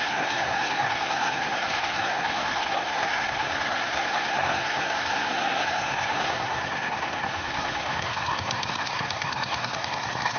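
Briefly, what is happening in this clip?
Single-cylinder diesel engines of two-wheel walking tractors running with a loud, steady clatter.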